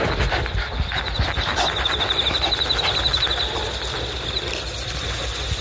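A leather work glove rubbing and patting a mixed-breed dog's fur, with rustling and scuffing and soft sounds from the dog. A steady, thin, high tone runs underneath and pulses rapidly from about one and a half to three and a half seconds in.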